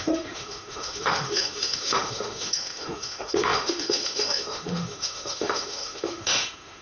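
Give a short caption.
Steel spoon stirring thick gram-flour (besan) batter in a steel bowl, with irregular clinks and scrapes of spoon against bowl.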